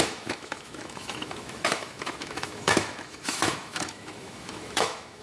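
VHS cassettes in plastic cases being handled and set down, with about six sharp plastic clacks and knocks spaced irregularly over quiet room tone.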